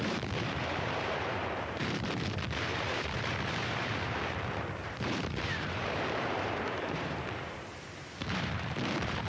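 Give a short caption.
Artillery and anti-tank guns firing and shells exploding.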